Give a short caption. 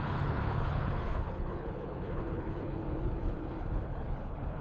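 Road traffic.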